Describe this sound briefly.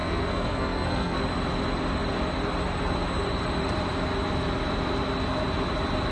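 PVC coil mat extrusion line running: a steady, dense machine noise with a thin, high, steady whine over it.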